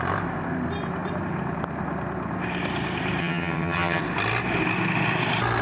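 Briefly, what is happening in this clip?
Belarus 510 tractor's diesel engine running under load as it pulls a heavily overloaded trailer, growing louder as it comes close. Its pitch and level shift in steps a few times.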